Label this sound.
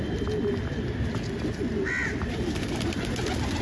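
pigeon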